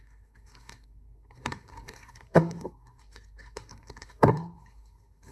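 A deck of rune cards being shuffled by hand: a light rustle and flicking of card against card. Three sharp slaps stand out, about two, three and nearly four and a half seconds in.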